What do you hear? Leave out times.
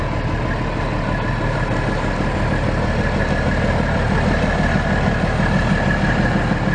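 A Caterpillar 3406 14.6-litre inline-six turbo diesel in a Peterbilt 379 semi truck, running at idle.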